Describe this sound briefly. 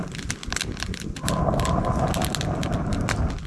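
Wood fire crackling and popping in a Swedish fire log stove.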